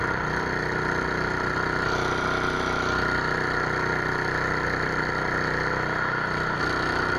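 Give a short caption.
A 15 hp Kopukka 500 longtail boat motor running steadily at an even pitch, pushing an inflatable boat along under way.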